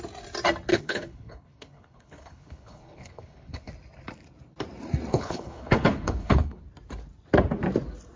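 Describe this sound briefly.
Stunt scooter rolling on concrete, with clacks and knocks from the deck and wheels.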